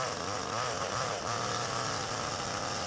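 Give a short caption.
Replica Stihl two-stroke gasoline chainsaw with a 20-inch bar running under load, cutting lengthwise along a log to slab off a plank.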